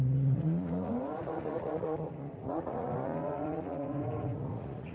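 BMW E46 drift car's engine running at a steady note, then revving hard twice as it pulls away, the pitch rising, shifting, rising again and dropping back.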